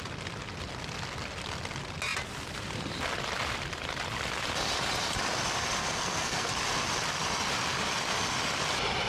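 Small gas canister backpacking stove being lit and burning with a steady rushing hiss that grows louder from about halfway through, after a sharp click about two seconds in. Constant noise of rain and wind on the tent fabric lies underneath.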